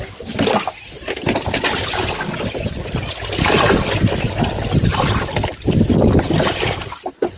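Sea water sloshing and lapping against a small boat's hull, with a few sharp knocks about a half and one and a half seconds in.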